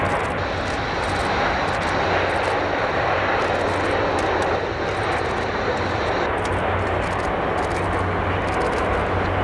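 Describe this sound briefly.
Airbus A350-900's Rolls-Royce Trent XWB turbofans at takeoff thrust: a loud, steady jet roar with a deep hum underneath as the airliner rolls, lifts off and climbs away.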